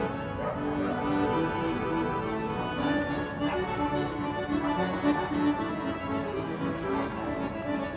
A pesar del clima enrarecido, los primeros días de la cuarentena venían acompañados de una especie de encanto popular. Diariamente, a eso de las 20hs, un vecino tocaba el bandoneón en su balcón. El sonido alcazaba a varias cuadras y sus habitantes/espectadores concurrían desde sus balcones/palcos. El espacio urbano se disponía momentáneamente como un recinto de espectáculos.
Comuna, Argentina, 21 March 2020